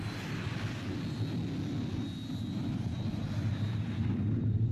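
Racing quad's engine running hard at high revs on a dirt track, a loud steady engine noise with a thin high whine.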